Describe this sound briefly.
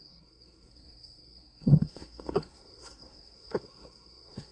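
Steady high-pitched insect drone, with a dozen or so irregular knocks and thuds as cassava roots are dropped into a plastic bucket and onto a pile.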